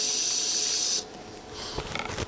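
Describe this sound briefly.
TIG welding arc on an aluminium bumper.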